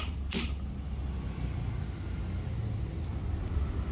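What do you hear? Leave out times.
Hand-tool work on the wooden wedges of an axe.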